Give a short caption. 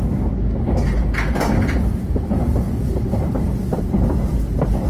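Inside the cabin of a moving Shinkansen bullet train: a steady low rumble.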